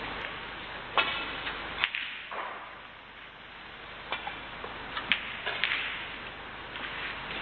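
Snooker balls clicking: a cue tip striking the cue ball and balls knocking together, a few short sharp clicks over a low, steady hall hiss.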